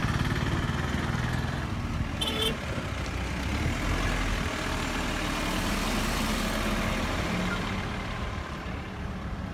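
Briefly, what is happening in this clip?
A small two-wheeler's engine running as it rides through traffic, with road and traffic noise.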